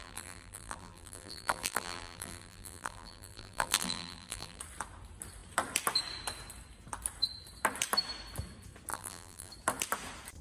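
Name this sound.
table tennis ball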